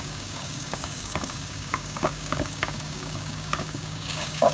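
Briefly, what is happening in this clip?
A frying pan of garlic and cooking cream sizzling as diced raw chicken is tipped into it, with scattered light clicks and taps as the pieces and the bowl meet the pan.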